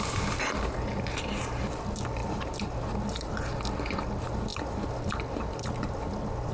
Sound effects > Human sounds and actions
FOODEat-Blue Snowball Microphone Apple, Bite, Chewing Nicholas Judy TDC
Biting into an apple and chewing.
Blue-Snowball, human, foley